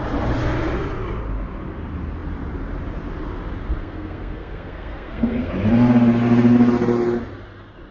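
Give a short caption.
Road traffic passing close by: cars and trucks go by one after another, each swelling and fading over a low rumble.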